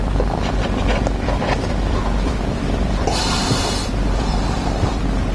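A domestic cat purring steadily up close while its head is stroked, with a brief rustle about three seconds in.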